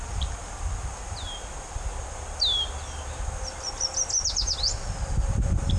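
Wind rumbling on the microphone, gusting harder near the end. Over it a songbird calls: two short falling chirps, then a quick run of descending notes.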